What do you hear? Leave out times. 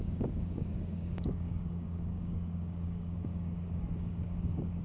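Mutton leg crackling as it roasts over the fire, over a steady low rumble with a constant hum.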